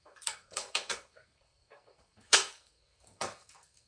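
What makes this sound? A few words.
plastic wrapper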